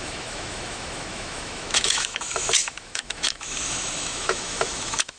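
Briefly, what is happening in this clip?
Scattered quiet metallic clicks and clacks of a semi-automatic pistol being handled between strings of fire.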